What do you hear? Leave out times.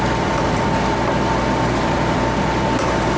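Thin stream of sugar syrup trickling from a tilted metal tray into a stainless steel saucepan, faint under a steady background hum with a thin high whine. A few light clicks.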